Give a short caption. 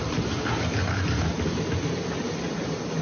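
Battery-powered Plarail Advance toy trains running on plastic track: a steady whirring of small electric motors and gears.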